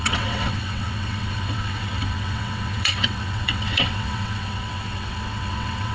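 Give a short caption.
Philips radiogram automatic record changer started with its push-buttons.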